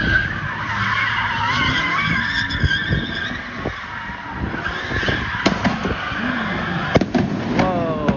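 Car tires squealing in long, wavering screeches as cars skid through stunts, then several sharp firework bangs in the last few seconds, followed by a short falling whistle.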